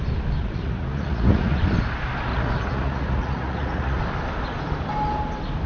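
Road traffic: car engine and tyre noise on the road, a noise haze that swells through the middle, with a low thump about a second in.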